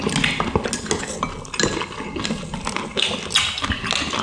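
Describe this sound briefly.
Eating at a table: chopsticks and spoons clicking against porcelain plates and bowls while grilled sea bream is picked apart, with chewing and mouth sounds.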